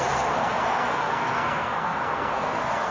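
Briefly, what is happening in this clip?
Four-engine widebody jet airliner at takeoff power, its engines making a steady, loud rushing noise with a low rumble underneath as it rolls down the runway and lifts off.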